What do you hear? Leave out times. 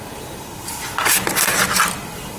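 Handling noise from the aluminium APT SmartCarb carburettor body being picked up and moved on a shop towel.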